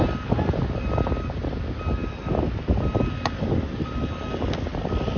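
Wind buffeting the microphone, with a vehicle's reversing beeper repeating in the background at about one half-second beep a second. Two sharp taps come in the second half.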